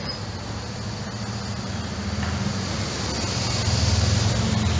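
Motor vehicle engine running with road noise: a steady low rumble that grows louder about four seconds in.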